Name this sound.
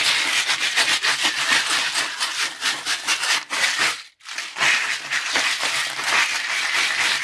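lead cores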